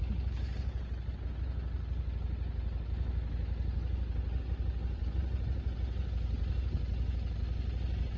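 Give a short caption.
Motorcycle engine running with a steady low rumble, mixed with wind noise on the microphone.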